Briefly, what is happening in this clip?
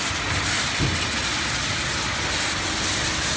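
HAITIAN XL-200 rollover car wash machine running over a car: a steady hiss of water spray and soft brushes turning against the body, over a low machine hum.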